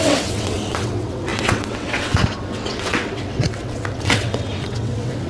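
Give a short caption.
Clothing rustling with scattered soft taps and clicks as a massage therapist's hands move and press a lying person's legs through a stretch, over a low steady hum.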